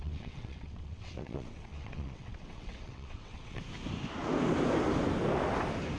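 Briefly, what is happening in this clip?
Wind buffeting the microphone over the rush of ocean surf.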